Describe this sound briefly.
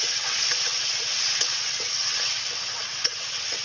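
Tomato-and-spice masala sizzling in a hot steel kadai just after water is poured in.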